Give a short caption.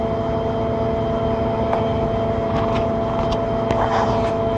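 Tilt table's drive motor running with a steady hum as the table slowly tilts the tracked vehicle further over.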